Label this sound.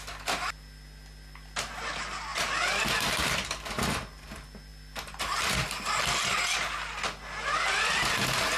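RC truck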